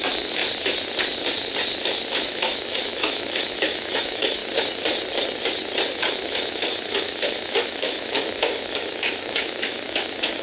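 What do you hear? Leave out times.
Lego Technic four-legged walking robot.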